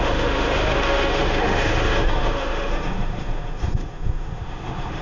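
A 4x4 pickup's engine running at low revs as it crawls over a log crossing, with heavy thuds about two seconds in and again near the end as the vehicle drops over the logs.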